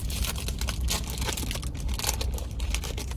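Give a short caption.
A trading-card pack's foil wrapper crinkling and tearing in the hands as the pack is opened: a dense, irregular crackle.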